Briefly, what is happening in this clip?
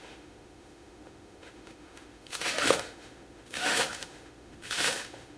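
Chef's knife chopping green onions and wood ear mushrooms on a plastic cutting board.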